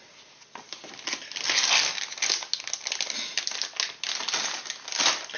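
Clear plastic bag holding plastic model-kit sprues crinkling and rustling as it is handled and moved, loudest about two seconds in and again near five seconds.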